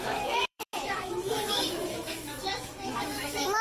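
Children and adults talking in the background, with a brief total dropout of the sound just under a second in and a child's high voice coming in loudly near the end.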